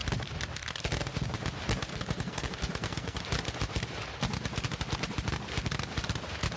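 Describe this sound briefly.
A Sanseverese-style fireworks battery (batteria): ground-laid chains of firecrackers going off in a dense, continuous rattle of loud bangs like machine-gun fire.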